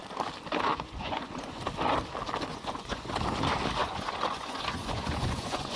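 Mountain bike rolling downhill over rocks and dry leaves: tyres crunching and the frame and handlebars rattling, with irregular knocks as the wheels hit stones.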